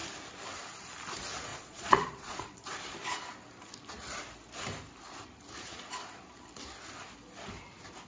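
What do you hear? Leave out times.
Wooden spatula stirring puffed rice into sticky jaggery syrup in a pan: an irregular scraping and rustling, with a few sharp knocks of the spatula against the pan.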